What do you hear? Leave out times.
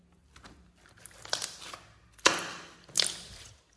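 Clear sequin-filled slime being squeezed and kneaded by hand, trapped air popping and crackling in a run of sharp pops.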